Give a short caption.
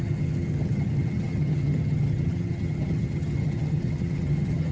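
Jet airliner cabin noise during the landing approach.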